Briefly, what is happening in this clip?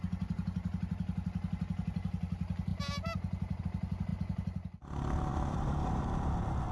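Honda Monkey 125's single-cylinder four-stroke engine idling steadily.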